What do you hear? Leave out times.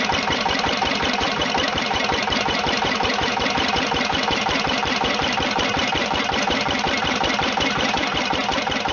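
Vintage hit-and-miss stationary gas engine with twin spoked flywheels running steadily, a fast, even mechanical clatter.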